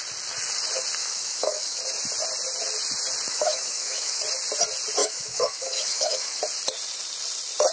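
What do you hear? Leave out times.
Sliced onions and tomato pieces sizzling in oil in a steel kadai, with the knife blade knocking and scraping against the pan as it stirs.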